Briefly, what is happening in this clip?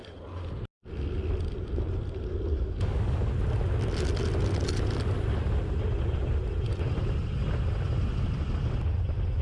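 Wind buffeting the microphone and the rumble of bicycle tyres on asphalt as a gravel bike rolls along at speed.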